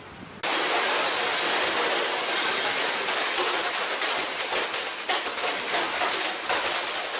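Hailstones pelting a house, heard from indoors as a loud, dense rattle of countless small hits. It starts suddenly about half a second in and keeps up steadily.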